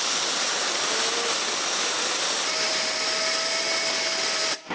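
Compressed air hissing steadily from a blower nozzle aimed into the turbocharger of a BMW 525d's twin-turbo N47 diesel, spinning the turbo wheel; a faint steady whine from the spinning turbo comes in about halfway, and the air cuts off abruptly near the end. The turbo spins without any abnormal noise, a sign that it is not the source of the whistle being chased.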